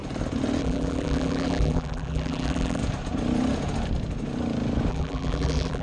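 Husqvarna TE250 dirt bike engine heard from the rider's helmet, revving up and falling back in short surges while crawling over rocks, with one loud knock about one and a half seconds in.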